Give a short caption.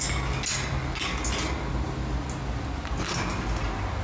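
Black-capped lory climbing about its wire cage, its claws and beak clicking and tapping on the metal bars in scattered sharp clicks, over a low steady hum.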